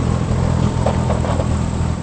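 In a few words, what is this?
engine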